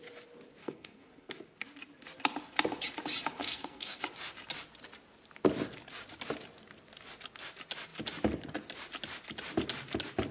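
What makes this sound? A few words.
EGR valve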